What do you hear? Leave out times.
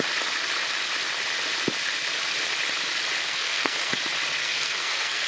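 Stingray deep-frying in hot oil.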